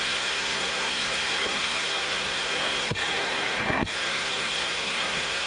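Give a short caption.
Steady hiss of air and fans in a Boeing 737 MAX flight deck during pushback, engines not yet started.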